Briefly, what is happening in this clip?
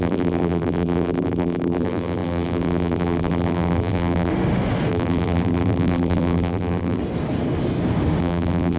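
Enclosed autorack freight cars rolling past at track side: a steady roar of steel wheels on rail, with high-pitched wheel squeal coming and going several times.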